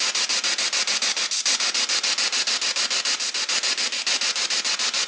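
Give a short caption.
Loud radio static from a ghost-box device, played through a small JBL portable speaker.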